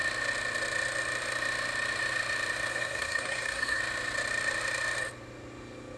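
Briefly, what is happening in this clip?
Bench grinder running with a steady hum.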